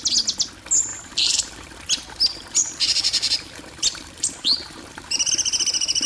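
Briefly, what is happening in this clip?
Small songbirds singing: rapid high chirps and fast trills that follow one another almost without a break.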